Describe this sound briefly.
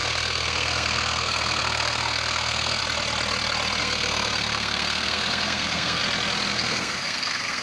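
Mahindra Arjun Novo 605 DI tractor's diesel engine running steadily under load while driving a Shaktiman rotavator puddling a flooded paddy field.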